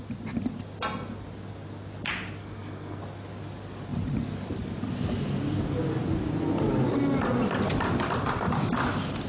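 Snooker break-off: a click as the cue strikes the cue ball, then a louder, sharper click over a second later as the cue ball hits the pack of reds. From about three and a half seconds in, a murmur from the audience rises as a red nearly goes in, with a few more ball clicks.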